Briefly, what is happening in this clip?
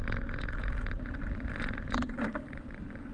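Riding noise from a camera on a moving bicycle: wind rushing over the microphone and tyres running on asphalt, with frequent small clicks and rattles from bumps in the path.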